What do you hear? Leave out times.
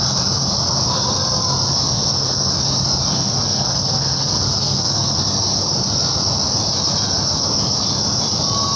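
Crickets chirring in a steady, continuous high-pitched chorus, with a low hum underneath: night-time ambience.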